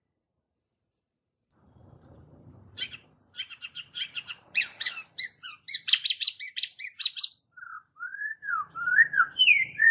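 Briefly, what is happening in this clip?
White-rumped shama singing: a few short notes.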